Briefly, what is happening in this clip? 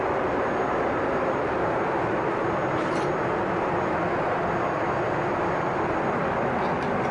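Steady rushing cabin noise inside a Boeing 747-8i airliner.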